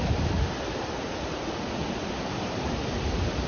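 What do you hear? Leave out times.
Steady rush and low rumble of floodwater pouring down a dam's stepped spillway.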